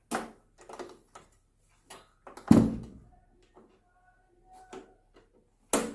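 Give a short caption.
Screwdriver turning screws into the back cover of a quartz room heater, with irregular clicks and knocks as the casing is handled and shifted.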